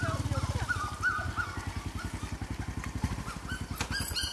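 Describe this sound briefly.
Puppies whimpering and whining in repeated short, high-pitched cries.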